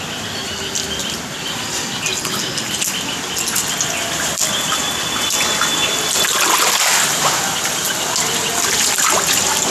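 Water dripping and trickling, with scattered sharp drips and a brief louder rush of noise about six and a half seconds in.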